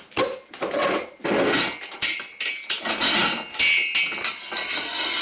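Steel acrow prop being knocked and worked loose: a series of sharp metal-on-metal clangs, several of them ringing on afterwards.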